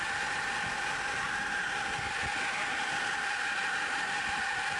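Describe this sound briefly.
School bus engine idling, its exhaust blowing out of a crushed, dirt-packed tailpipe with a steady high whistle. The tailpipe was flattened when the bus scraped up the hill.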